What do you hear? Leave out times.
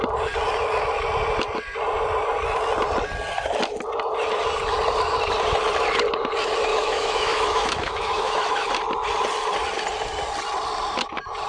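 Huina RC dump truck's small electric motors whining steadily, with its tyres crunching and scraping over dirt and gravel.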